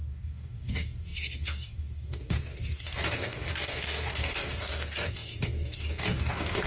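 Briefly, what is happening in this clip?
Dyed gym chalk reforms crushed and crumbled by hand: dry, crackly crunching with many small ticks and a few sharper snaps as pieces break apart.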